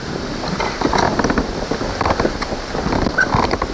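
Scattered light clicks and taps from fishing gear handled aboard a plastic kayak, in small clusters over a faint hiss.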